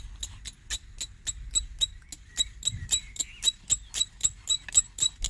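Bow drill being worked: the wooden spindle squeaks rhythmically with each stroke of the bow, about five squeaks a second, getting a little louder toward the end.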